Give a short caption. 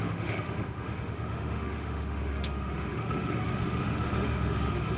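Scania 164 480's V8 diesel engine pulling the truck along, heard from inside the cab. The note rises as it accelerates, dips briefly at gear changes.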